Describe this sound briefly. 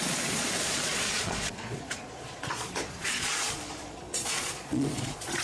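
Chopsticks and a spoon clinking and scraping against a stainless steel bowl as sliced raw meat is stirred in its seasoning, with scattered sharp taps throughout.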